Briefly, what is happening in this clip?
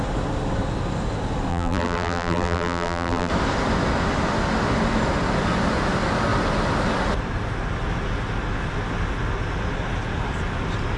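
Steady low rumble and hiss of a moving vehicle.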